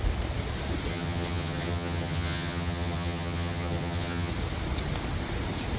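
Open wood fire burning under grilling octopus skewers: a steady low rumble with a few faint crackles, and two short hisses about a second and a half and two and a half seconds in.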